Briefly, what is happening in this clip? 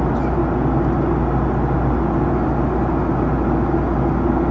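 Steady cabin noise inside a Boeing 737-900ER airliner during its descent: air rushing past the fuselage and the drone of its CFM56 engines.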